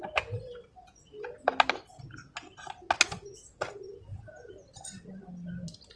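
Irregular small metallic clicks and taps of a hand tool and parts being worked on a partly dismantled chainsaw, with a few sharp clicks close together about one and a half seconds in and again about three seconds in.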